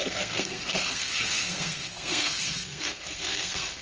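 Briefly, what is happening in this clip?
Dry sand poured from a metal pot into a large metal cooking vessel, a steady hissing pour.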